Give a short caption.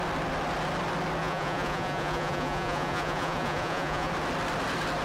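John Deere 450C crawler dozer's diesel engine running at a steady pitch while the machine drives over dirt, loud and close.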